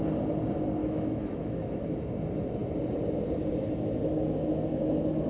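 Jet-ski engine running steadily to drive a flyboard's water jet, with the churning and spray of water.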